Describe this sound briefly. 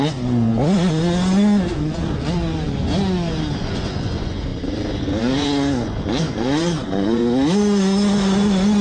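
KTM EXC enduro motorcycle engine under way, heard close up from the handlebars.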